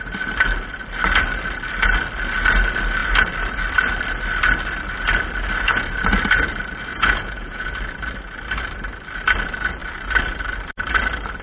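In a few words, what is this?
line cart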